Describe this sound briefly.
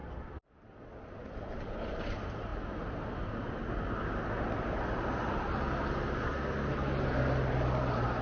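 City street traffic: steady road noise and engine hum from passing vehicles.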